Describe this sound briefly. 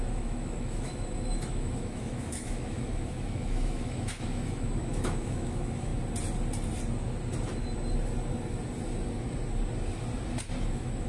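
Flatbread-bakery machinery running steadily, the dough-sheeting rollers turning, with a constant hum, a thin high whine and scattered irregular clicks.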